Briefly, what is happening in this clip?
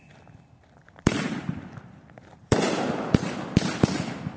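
Consumer fireworks.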